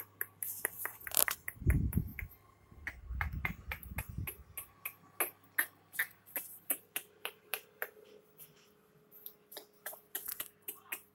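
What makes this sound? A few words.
dog claws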